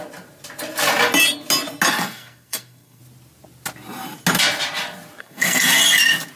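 Screwdriver and metal parts clinking and scraping against the sheet-metal blower housing of an air handler as the motor's ground wire is taken off. A series of separate clicks and short scrapes is heard, and a longer scrape about five and a half seconds in is the loudest.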